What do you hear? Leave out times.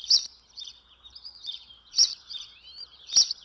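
Bald eagle chicks peeping.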